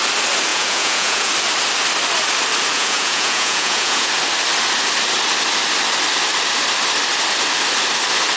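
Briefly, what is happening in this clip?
Muddy floodwater pouring over a low river weir and churning in the pool below: a steady, unbroken rush of falling water, the river still running high the day after a flood.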